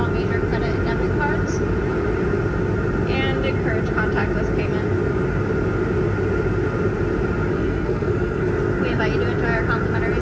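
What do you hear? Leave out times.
Steady, loud cabin noise of a jet airliner in flight: the even rush of engines and airflow with a constant hum. Faint, indistinct passenger voices come and go throughout.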